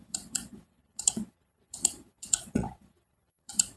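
Irregular sharp clicks from a computer mouse and keyboard as CAD commands are picked and entered, about ten in all, several in quick pairs.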